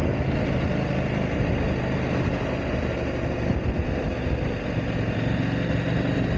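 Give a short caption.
KTM 890 Adventure R's parallel-twin engine running while the bike is ridden.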